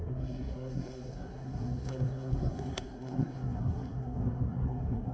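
Steady drone of a motorboat engine, with wind rumbling on the microphone, and a single sharp click about two and a half seconds in.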